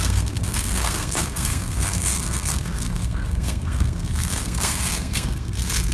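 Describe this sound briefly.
Blue plastic poodle topknot wrap crinkling in irregular little crackles as it is folded and pressed around a section of hair.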